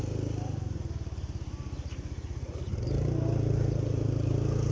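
Motorcycle engine running, a steady low drone with a fast pulse, growing louder about three seconds in.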